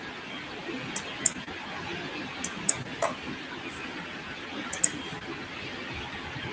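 Computer mouse clicking: about eight short, faint, sharp clicks, several in close pairs, the last pair about four and a half seconds in, over quiet room tone.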